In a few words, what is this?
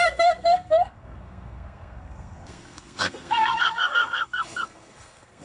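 puppy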